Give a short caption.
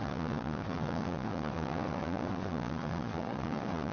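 Harley-Davidson Fat Boy's V-twin engine running steadily at road speed, mixed with wind rushing over the microphone.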